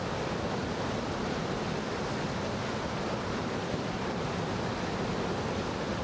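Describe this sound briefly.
Floodwater pouring over a low dam and rushing through an ice-choked river: a loud, steady roar of white water.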